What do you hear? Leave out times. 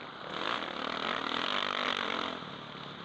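Motocross bike engine racing round a dirt track, revving up hard in surges and easing off between them as the throttle is opened and closed, heard close up from the rider's helmet.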